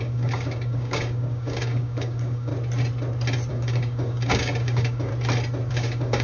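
Washing machine running as a steady low hum, with irregular clicks and scrapes of a utensil mashing and stirring potatoes in a pot.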